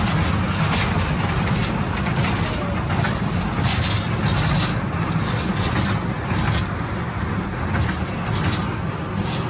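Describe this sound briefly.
Small amusement-park kiddie train running along its narrow track, heard from a rear car: a steady low rumble with frequent rattles and clicks from the cars.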